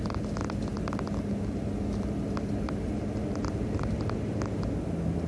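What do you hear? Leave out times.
Inside a moving car's cabin: a steady low rumble of tyres on the road and the engine running at cruising speed.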